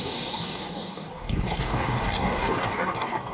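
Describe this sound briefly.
Scuba diver breathing underwater through a regulator.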